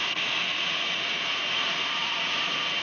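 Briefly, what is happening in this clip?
Motor-generator set, a 3/4 hp induction motor belt-driving a 2900-watt generator, running steadily on mains AC power, a constant hum with a high-pitched whine.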